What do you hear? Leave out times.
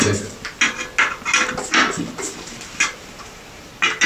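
Irregular metallic clicks, taps and clinks as a hand handles a small tool or part at a bicycle's rear wheel.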